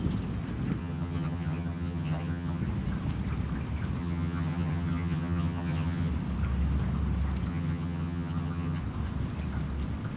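Steady rain falling, with scattered drops ticking and a low rumble that swells around the middle.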